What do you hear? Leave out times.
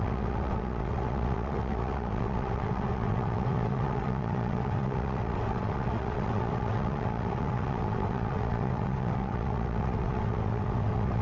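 Cessna 150's four-cylinder Continental O-200 engine and propeller droning steadily inside the cabin on the landing approach.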